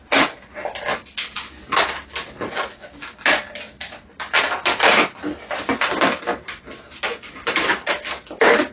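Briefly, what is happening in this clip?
Latex modelling balloons squeaking and rubbing against each other in short, irregular squeaks as a white balloon is twisted onto a balloon rifle body.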